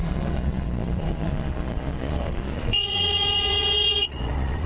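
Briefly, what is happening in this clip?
A motorcycle running on the road.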